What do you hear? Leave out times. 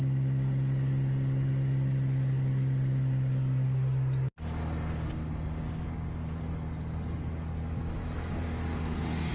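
Small outboard motor on an inflatable dinghy running under way, just after starting on the first pull.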